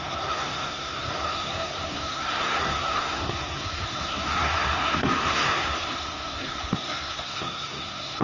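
Small clicks and taps of wire terminals and a screwdriver on an angle grinder's switch and plastic housing, a handful of them in the second half, over a steady background hiss.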